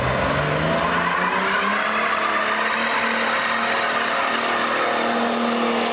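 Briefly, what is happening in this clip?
BMW 3 Series Touring doing a burnout.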